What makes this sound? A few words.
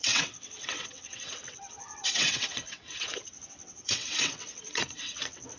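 rooster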